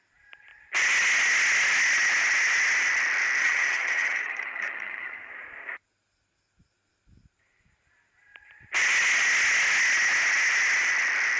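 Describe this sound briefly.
Thunderclap from a nearby lightning strike, picked up by a security camera's microphone.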